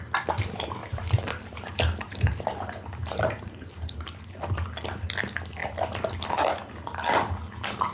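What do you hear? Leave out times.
Pit bull chewing and licking raw meat close to the microphone.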